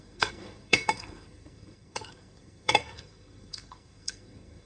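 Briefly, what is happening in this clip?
Metal fork clinking and tapping against a glass food container: about seven sharp clinks at uneven intervals.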